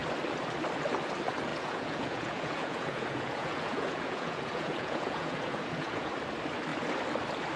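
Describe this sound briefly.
Shallow rocky stream flowing steadily over stones, an even babble of running water.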